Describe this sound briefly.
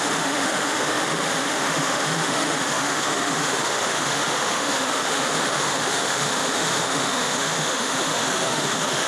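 Fast-flowing floodwater rushing and churning, a steady, even wash of noise.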